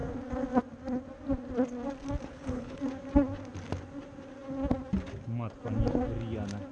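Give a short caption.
Loud, steady buzz of many agitated, defensive honeybees swarming around an open hive, a low hum with overtones. Several sharp knocks cut through it.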